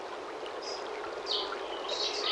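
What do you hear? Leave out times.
Birds chirping over the steady rush of a flowing stream.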